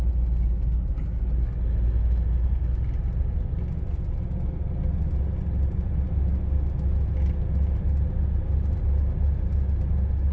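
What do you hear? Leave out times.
Inside the cab of a Toyota Hilux 2.5 pickup driving at about 50 km/h: a steady, loud low rumble of road and drivetrain noise. The truck is being driven at the speed where it vibrates all over, the fault under diagnosis.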